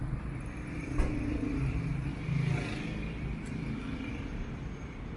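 Street traffic: a steady low rumble of motor vehicles, with a sharp knock a little under one and a half seconds in and a vehicle passing close by about two and a half seconds in.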